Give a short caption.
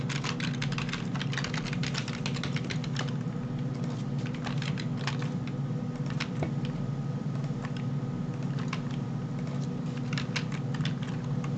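Typing on a computer keyboard: bursts of quick keystrokes with short pauses between them, over a low steady hum.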